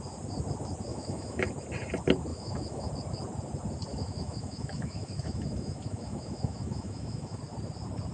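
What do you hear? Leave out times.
Steady insect chorus in woodland, a continuous high pulsing trill over a faint hiss, with a few light knocks here and there.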